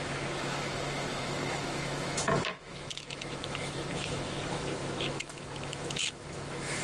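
A cat moving among objects on a cluttered table and brushing against the camera: a sharp pair of knocks about two and a half seconds in, then scattered light clicks and taps, over a faint steady hum.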